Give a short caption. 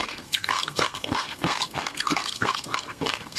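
Close-miked mouth sounds of eating: wet chewing and lip smacking, a dense run of small clicks and pops throughout.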